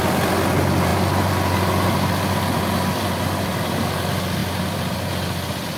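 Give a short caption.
Sonalika DI 750 tractor's diesel engine running steadily under load as it pulls a rotavator through flooded mud.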